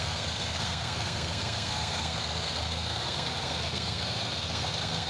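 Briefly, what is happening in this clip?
Several diesel farm tractors running hard together, hauling a heavily loaded trolley.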